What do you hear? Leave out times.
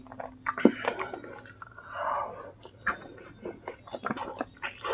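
A person chewing and slurping Samyang spicy instant noodles, with many short, irregular wet mouth clicks and smacks.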